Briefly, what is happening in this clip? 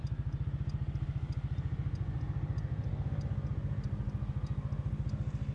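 Motor scooter engine idling steadily.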